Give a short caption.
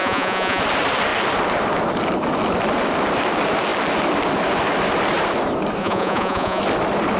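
Steady, loud rushing noise of a vehicle on the move, without a clear engine note.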